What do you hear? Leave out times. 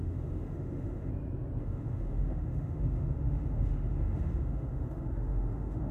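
Car cabin road noise while driving: a steady low rumble of engine and tyres on the road, heard from inside the car.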